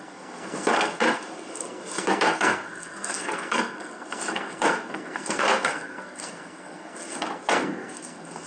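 Hands kneading and pressing a rice-flour dough of chopped greens in a stainless steel plate, with about a dozen irregular clinks and knocks of hand against the steel, roughly a second apart.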